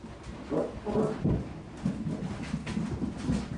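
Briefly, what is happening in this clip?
Young puppies playing and tugging at a towel, giving short whimpers and yips among scuffling and the small clicks of paws and claws on the mat and tile floor.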